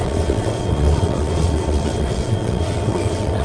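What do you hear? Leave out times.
Inside a Singapore MRT East-West Line train carriage as it runs along the track: a steady low rumble of wheels and running gear, with short thin whining tones that come and go.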